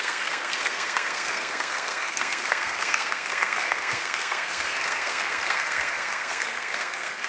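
Audience applauding steadily as the soloist and conductor take their places, dying away near the end.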